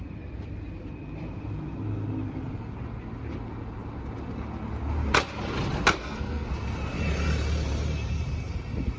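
Road traffic, with a single-decker bus engine running close by in a steady low rumble. Two sharp clicks come a little over halfway through.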